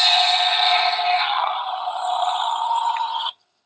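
Train horn sounding a chord of several steady tones that drop in pitch a little before halfway, as the train passes: the Doppler shift from approaching to moving away. It stops suddenly near the end.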